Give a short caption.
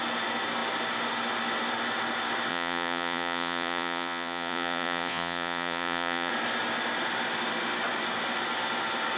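Metal lathe running, turning down a steel shaft: a steady machine sound with a low hum.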